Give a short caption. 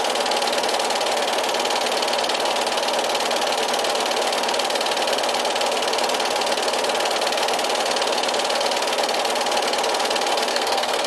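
An 8mm film projector running, a steady mechanical whir.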